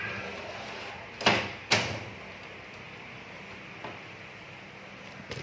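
Two sharp knocks about half a second apart, then a short rattle of clicks near the end.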